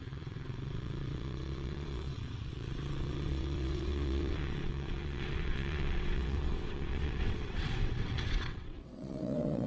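Motorcycle engine running while riding, its pitch wavering up and down with throttle, over wind and road noise. About eight and a half seconds in it gives way to a car under way, with a slowly falling whine and one sharp click.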